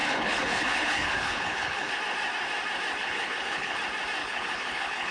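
Farmall M tractor's four-cylinder engine being cranked by its electric starter on a cold start, the loud cranking starting suddenly and running steadily.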